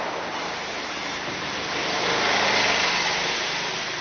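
Road traffic noise from passing vehicles, a steady rush that swells a little past the middle.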